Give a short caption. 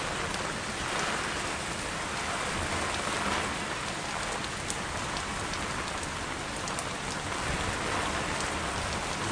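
Heavy downpour: a steady hiss of rain pouring onto surfaces.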